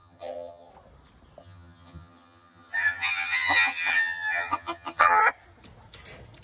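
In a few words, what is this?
rooster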